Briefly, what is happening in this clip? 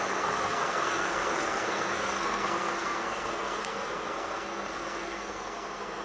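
Diesel locomotive running light past at low speed.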